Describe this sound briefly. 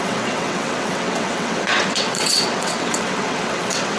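Small plastic dominoes clicking and clacking as they are handled and stacked.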